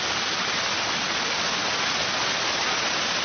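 Dense, continuous splashing of a crowded mass of farmed fish thrashing at the water's surface, a steady wall of noise that cuts off suddenly near the end.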